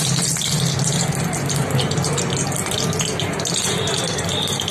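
Freshly poured cooking oil sizzling and crackling in a hot kadhai. A dense hiss with fine spitting ticks, loudest at the start and easing off as the oil settles.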